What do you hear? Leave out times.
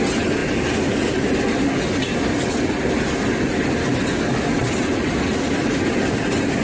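Box shrink-wrapping machine running: a steady, even mechanical din from the conveyor and shrink tunnel, with scattered light clicks.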